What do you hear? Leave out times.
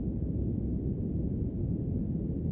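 Padded white noise: steady white noise muffled so that the high hiss is gone, leaving a deep, even rush that does not change.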